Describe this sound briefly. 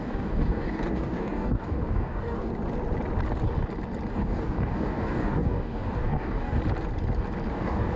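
Wind rushing over the camera microphone while a mountain bike rolls along a rutted dirt trail, its tyres and frame rattling over the ground in a steady loud noise.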